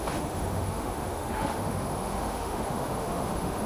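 Steady low rumble of wind on the microphone, with a couple of faint brief taps.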